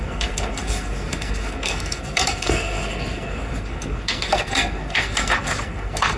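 Scattered light clicks and knocks from the rail handguard of an airsoft M4 being handled and fitted onto the gun, more of them in the second half.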